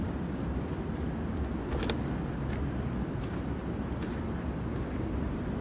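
Steady low rumbling background noise, with a couple of faint clicks about two seconds in and near the end.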